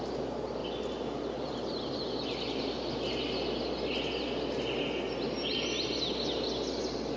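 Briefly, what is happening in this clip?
Rushing river water flowing over rocks, a steady loud hiss of noise.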